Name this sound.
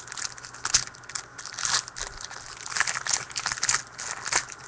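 card pack wrapper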